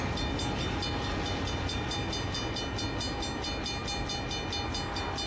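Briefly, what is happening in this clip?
The rear GE AC4400CW locomotive of a freight train passes with a rumble and a whine that falls slightly in pitch, and the train noise fades. Under it the crossing's original Modern Industries mechanical bell rings steadily with fast, even strokes.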